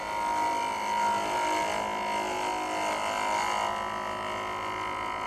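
Half-inch bowl gouge cutting across the face of a pine blank spinning on a wood lathe: a steady scraping hiss of the cut over the lathe running, which drops off suddenly near the end as the tool leaves the wood.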